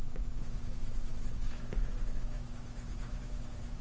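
Apple Pencil tip stroking and tapping on an iPad Pro's glass screen while shading, with a few light ticks, over a low steady hum.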